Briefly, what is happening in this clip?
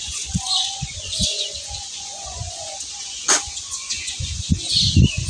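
Outdoor ambience: short bird chirps and a steady high hiss.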